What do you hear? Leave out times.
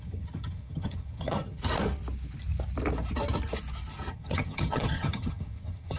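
Irregular clicks, knocks and clatter of a Talaria Sting's gearbox case being worked into place and fitted onto the bike's electric motor, with several sharper knocks scattered through.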